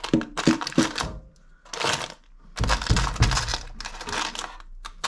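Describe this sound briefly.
Silicone spatula scraping and knocking against a nonstick air fryer basket while pastry pinwheels are turned over on crinkling parchment paper: a string of irregular scrapes, rustles and clicks.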